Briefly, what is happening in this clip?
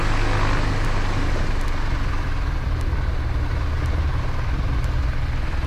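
Light aircraft's piston engine and propeller running steadily at taxi power, heard from inside the cockpit with the canopy slid slightly open.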